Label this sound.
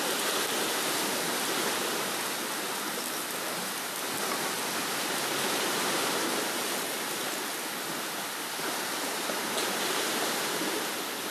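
boiling water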